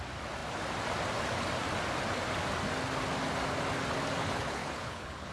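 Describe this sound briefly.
Shallow forest creek running over gravel and stones.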